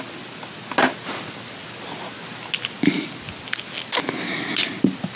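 Plastic Lego bricks and Technic parts being handled and pulled off a model: a few scattered light clicks and taps with quiet between them.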